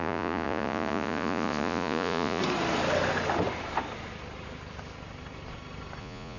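A car drives up, its sound swelling and its pitch falling over about three seconds, then two sharp clunks about half a second apart as the taxi's door is opened. A quieter steady background follows.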